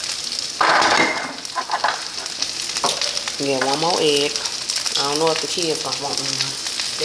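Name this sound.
frying food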